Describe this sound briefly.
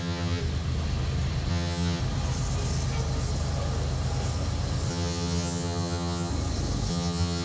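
A CSX coal train rolling past close by: steel-wheeled hopper cars rumbling and clattering on the rails.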